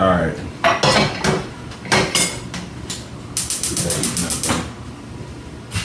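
Kitchen work sounds: a few separate sharp clicks and clatters, then a quick even run of about ten clicks in just over a second.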